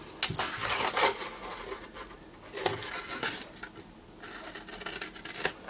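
Scissors snipping through cardstock, with the card rustling as it is handled, in a couple of short bursts and a few small clicks near the end.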